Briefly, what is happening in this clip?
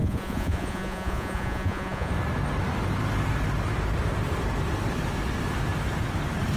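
City street traffic: cars and a motorcycle passing on the road, with a steady low rumble.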